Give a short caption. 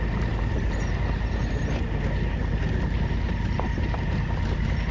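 Twin-cylinder adventure motorcycle riding at a steady pace, the engine running continuously with a steady whine, over scattered light clicks and knocks.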